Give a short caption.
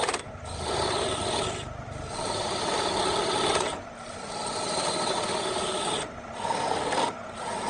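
A turning tool cutting into a spinning wooden bowl blank on a wood lathe.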